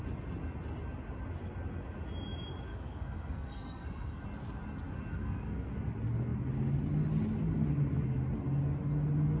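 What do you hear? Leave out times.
Steady low rumble of passing road vehicles.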